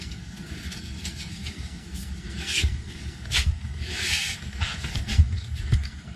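Movement and handling noise as a person carries a camera through a small boat cabin: soft low thumps of footsteps and body movement, with several brief clicks and rustles scattered throughout.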